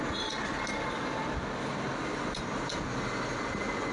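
A handful of small metallic clicks as the thread-tension thumb nut, spring and washer of an old sewing machine are handled and screwed down by hand, over a steady background hum.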